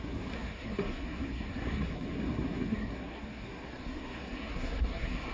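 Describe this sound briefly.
Sailboat hull cutting through chop under spinnaker, the bow wave rushing and hissing along the side, with wind buffeting the microphone.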